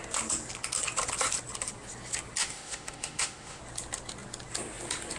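Irregular light clicks and taps from hands working with small objects at close range, bunched near the start and again near the end, over a faint steady low hum.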